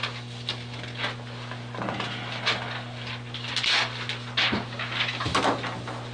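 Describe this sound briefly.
Scattered handling noises of a person getting up and sitting back down at a table and a sheet of paper being passed across it: short knocks, rubs and squeaks.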